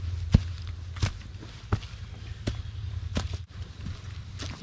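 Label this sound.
footsteps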